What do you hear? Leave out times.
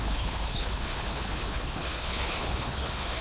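Wind buffeting the microphone as a steady low rumble, with a few short high hisses.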